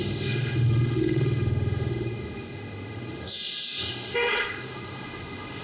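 Street traffic on a wet road: a passing vehicle's low engine rumble for the first two seconds, a brief hiss about three and a half seconds in, then a short car horn toot about a second later.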